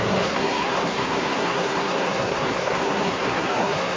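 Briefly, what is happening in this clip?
Water truck's PTO-driven pump spray system running: water rushes and splashes from the rear spray bar onto gravel and jets from a spray head on top of the tank.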